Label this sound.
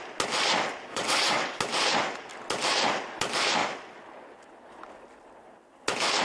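rifle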